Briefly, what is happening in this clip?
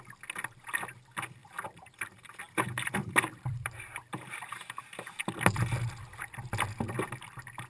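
Water splashing and slapping against the nose of a Nidecker stand-up paddleboard as it is paddled along.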